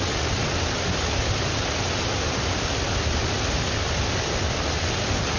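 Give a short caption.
Steady rush of running water from a mountain stream and waterfall.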